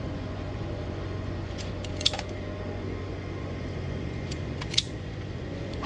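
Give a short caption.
Hand wire strippers snapping shut and pulling insulation off the ends of thin red and white wires.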